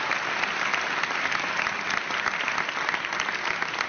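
Audience applauding, a dense round of clapping from many hands.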